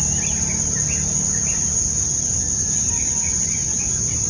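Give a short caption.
Early-morning outdoor ambience: a steady high-pitched drone of insects.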